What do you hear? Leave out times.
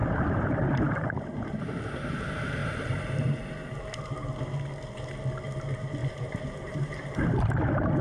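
Underwater noise picked up by a diver's camera on a night dive.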